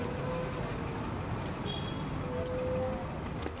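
Busy street traffic: vehicle engines running and road noise in a steady wash, with a faint steady tone that comes and goes.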